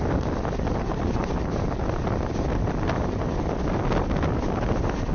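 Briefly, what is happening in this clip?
Wind buffeting the microphone held out of a moving train, over the train's steady rumble as it runs along the track: an even, deep rushing noise.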